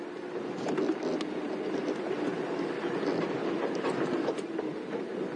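Safari game-drive vehicle running on a bush track: steady engine and road noise with scattered clicks and rattles.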